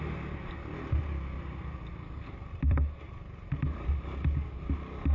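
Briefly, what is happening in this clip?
Honda three-wheeler's engine running while ridden, its pitch rising and falling again and again as the throttle is opened and closed, with many short low thumps mixed in.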